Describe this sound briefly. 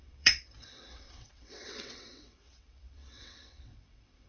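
Sprue cutters snipping small parts off a plastic model-kit sprue: sharp single clicks at irregular intervals, about nine in all.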